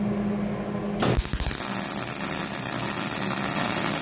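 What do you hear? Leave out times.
MIG (GMAW) welding arc running on 0.035 ER70S-6 steel wire, laying one continuous bead on a steel post and base plate.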